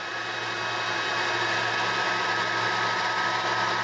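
Diode laser engraver framing a square: its stepper motors drive the head along the outline over the steady whirr of the machine's fan, the sound slowly growing louder.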